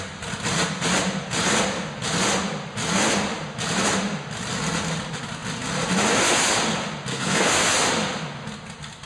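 Ford GT40 Mark IV's 427 cubic-inch V8 racing engine, loud and just started, revved in a quick string of short blips. It gives two longer, higher revs near the end, then drops back towards idle.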